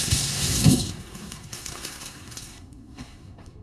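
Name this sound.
water tap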